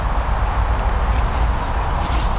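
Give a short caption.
Wind buffeting the microphone with a steady low rumble and rushing, over faint, high-pitched bird chirps repeating throughout.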